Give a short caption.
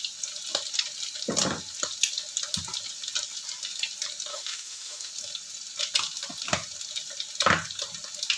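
Oil sizzling in a wok around frying scrambled egg, mushrooms and dried shrimp: a steady hiss with scattered sharp crackles and pops.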